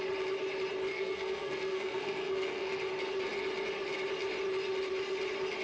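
Peking opera percussion ensemble, gongs and cymbals, played in an unbroken roll that stays at an even, loud level throughout.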